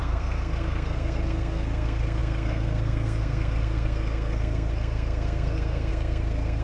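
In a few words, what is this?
boat engine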